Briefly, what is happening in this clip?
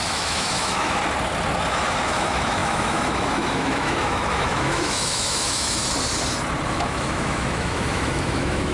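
Diesel semi truck running as it drives past and pulls away through a gate.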